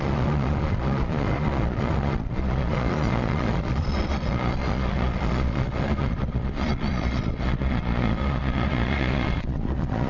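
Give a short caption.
Jet engines of taxiing airliners, an Airbus A321 among them, running at low taxi thrust: a steady rumble with a faint turbine whine.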